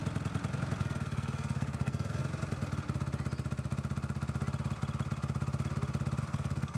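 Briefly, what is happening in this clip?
Motocross bike's single-cylinder engine idling with a steady, rapid pulse.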